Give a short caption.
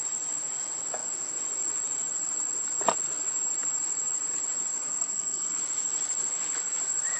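A steady, high-pitched insect drone holding one pitch, the continuous call of crickets or cicadas in forest undergrowth.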